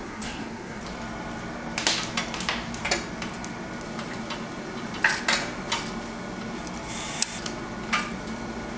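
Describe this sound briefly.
Kitchen prep clatter: irregular knocks and clinks of utensils and containers being handled.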